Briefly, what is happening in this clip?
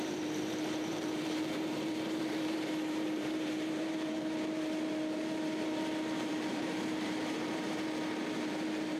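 John Deere 7930 tractor's six-cylinder diesel engine working hard under load while pulling a PTO-driven power harrow through the soil. It gives a loud, steady drone at an even pitch as the tractor drives past.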